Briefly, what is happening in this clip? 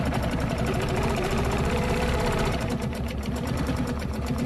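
Longarm quilting machine stitching.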